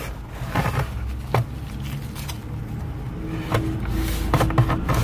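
Plastic pry tool working along the seam of a Dell Latitude 5520's bottom cover, making light scrapes and a few small clicks.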